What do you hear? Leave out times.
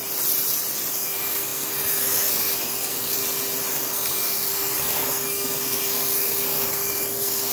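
Numatic Henry cylinder vacuum cleaner running steadily as its floor tool is pushed over carpet, sucking up sawdust.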